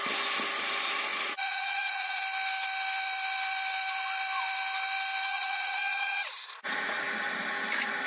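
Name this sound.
belt sander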